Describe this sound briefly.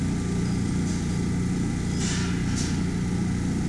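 Electric impeller-type grain aspirator running steadily: an even, loud hum of its motor and air blower with a faint steady high whine over it.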